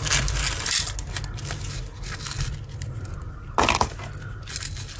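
Costume jewellery and its packaging being handled: rustling and crinkling, with sharp clicks about a second in and again just before four seconds.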